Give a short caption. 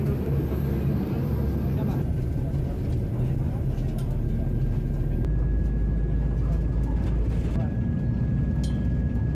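Steady low rumble of airport apron vehicle and aircraft engines, with passengers' voices in the background.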